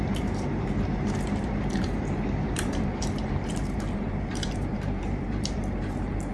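A person chewing thin pretzel-crust pizza, with irregular short wet mouth clicks and smacks and another bite near the end, over a steady low hum.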